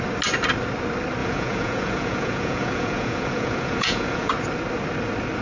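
Steady whir of the cooling fan in a home-built e-bike battery discharge station made from a computer power-supply case. A few light clicks come through it, two close together near the start and two more around three and a half seconds in, as the 3D-printed plastic plug parts are handled.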